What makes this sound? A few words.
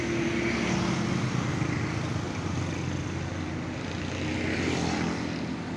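truck engine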